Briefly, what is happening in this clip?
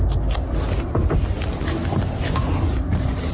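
Handling noise, footsteps and scattered light clicks from someone moving to a pickup and into its cab, over a steady low rumble.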